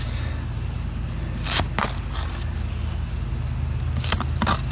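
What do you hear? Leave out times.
Long-handled edger blade cutting down into turf and soil at a bed's edge.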